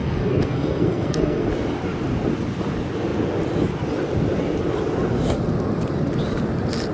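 Steady low rumble of wind buffeting the microphone, with a sharp click about a second in and a few short scrapes near the end.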